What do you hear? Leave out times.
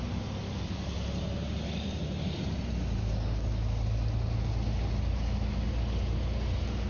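Volvo B9TL double-decker bus heard from the upper deck while moving: the diesel engine's steady drone under road and tyre noise.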